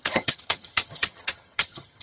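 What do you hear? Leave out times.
Airsoft guns firing.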